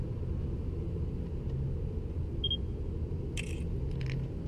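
Smartphone camera taking photos: a short high beep about halfway through, then a couple of quick shutter clicks, over a steady low rumble.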